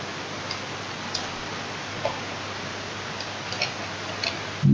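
A few faint, irregularly spaced clicks of a computer mouse and keyboard over quiet room tone, as settings are entered in a software dialog. A man's voice begins near the end.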